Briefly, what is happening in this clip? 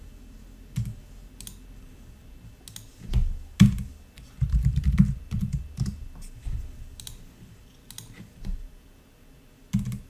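Typing on a computer keyboard, with mouse clicks, in irregular short bursts.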